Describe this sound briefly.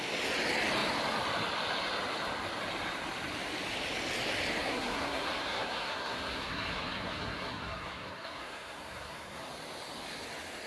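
Several vehicles passing one after another on a rain-wet street, each a slow swell of tyre swish on wet asphalt, over a steady hiss of rain.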